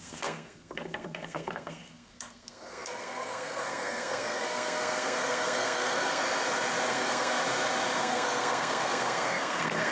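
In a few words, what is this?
heat gun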